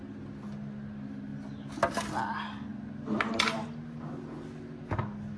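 Aluminium foil loaf tin crinkling and knocking on a wooden chopping board as a freshly baked loaf is turned out of it, with metal tongs clinking on the board. Three sharp knocks, about two, three and a half and five seconds in.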